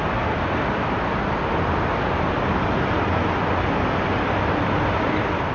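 Steady, even rushing noise with no distinct events, like vehicle or road noise, fading out near the end.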